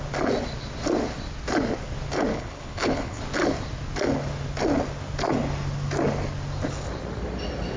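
Jersey cow being hand-milked: faint, regular squirts of milk hitting the foam in a stainless steel bowl, about one every 0.6 s, each dropping in pitch. The squirts stop about seven seconds in.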